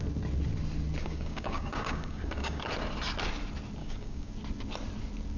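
Light paper-craft handling: cardstock being pressed into place, giving a handful of scattered soft taps and rustles over a low steady hum.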